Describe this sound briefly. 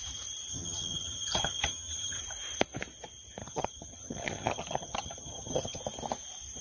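A steady high-pitched whine runs throughout, over irregular knocks and sloshing of people wading in shallow river water.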